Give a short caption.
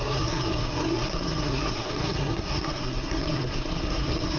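Aprilia Tuono V4 1100 RR's 1077 cc V4 engine running at a steady cruising speed, heard from the rider's seat.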